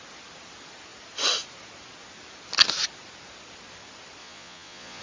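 A young woman sniffing back tears: a sharp sniff about one and a half seconds in, and another near the three-second mark that starts with a click, over a faint steady hiss.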